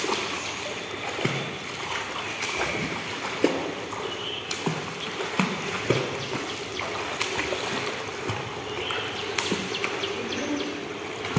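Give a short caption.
Pool water splashing and sloshing as a swimmer does front crawl. The kicks and arm strokes make irregular small splashes over a steady wash of moving water.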